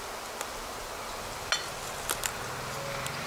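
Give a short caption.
Honeybees buzzing steadily over an open hive, broken by sharp clicks and cracks of a metal hive tool prying at the wooden frames.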